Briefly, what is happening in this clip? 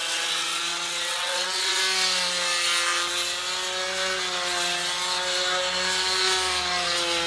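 Control-line aerobatic model aircraft's small engine running in flight, a steady buzz whose pitch rises and falls gently as the model flies its manoeuvres.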